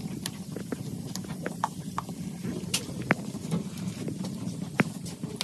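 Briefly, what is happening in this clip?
Wood and split-bamboo fire crackling, with irregular sharp pops over a low steady rumble.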